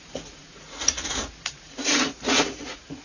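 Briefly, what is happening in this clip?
A homemade marking gauge is drawn along the edge of a wooden board, its cutter, ground from a screwdriver bit, scoring a line in the wood. It makes about five short scraping strokes with a few light knocks of the gauge against the board in between.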